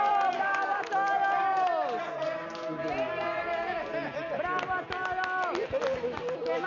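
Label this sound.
confetti cannon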